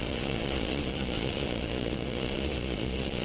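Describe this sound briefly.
Racing kart's engine heard from the onboard camera while lapping, its pitch rising and falling with the corners. A steady, loud rush of noise runs underneath it.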